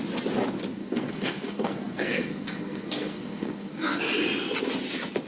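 Irregular soft footsteps with the rustle of clothing, over a faint hiss. A louder rustle comes about four seconds in.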